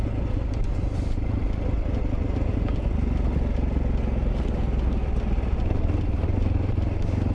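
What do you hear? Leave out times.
Mondial RX3i Evo motorcycle's single-cylinder engine running steadily while the bike rides over gravel, with scattered clicks of stones under the tyres.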